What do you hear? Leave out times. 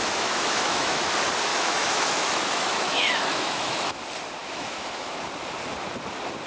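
Lake Michigan surf breaking and washing over shoreline rocks, with wind buffeting the microphone.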